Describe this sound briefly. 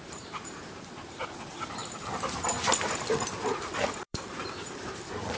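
Dogs panting close by, fairly faint.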